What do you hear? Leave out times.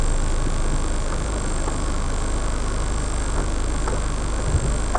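Car engine running at low speed with road rumble, heard from inside the cabin, as the car drives slowly and turns.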